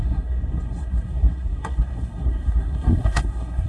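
Car driving slowly over a gravel and dirt track, heard inside the cabin: a steady low rumble of tyres and suspension, with a few short clicks about one and a half seconds in and near the end.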